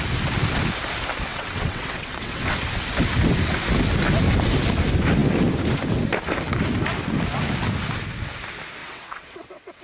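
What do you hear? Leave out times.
Wind buffeting the microphone and wheels rumbling over rough grass as a wheeled paragliding launch cart is run along the ground for takeoff.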